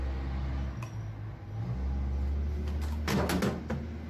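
Microwave oven door being opened: two sharp clacks of the latch releasing and the door swinging open, a little over three seconds in, over a low steady hum.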